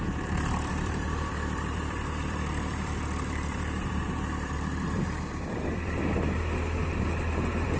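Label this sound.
tractor engine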